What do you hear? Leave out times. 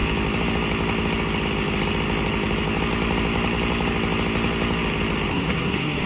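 Husqvarna 365 Special two-stroke chainsaw idling steadily, its idle speed dipping slightly a few times.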